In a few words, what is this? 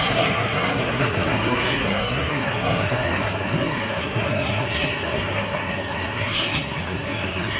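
freight train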